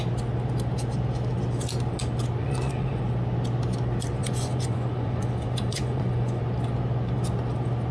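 Construction paper being folded and creased over the edge of a steel ruler: scattered small clicks and crackles, irregularly spaced, over a steady low hum.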